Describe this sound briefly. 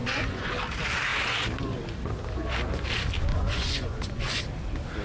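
Outdoor background of indistinct distant voices over a steady low wind rumble on the microphone.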